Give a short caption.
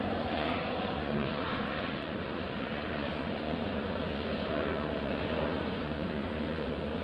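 Jet engine noise from a three-engine Dassault Falcon business jet on final approach and landing, a steady rushing sound that slowly grows louder as the jet comes closer.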